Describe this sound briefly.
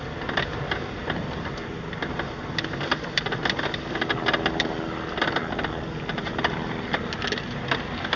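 Car driving on an unpaved dirt road: steady tyre and road noise with many small knocks and rattles.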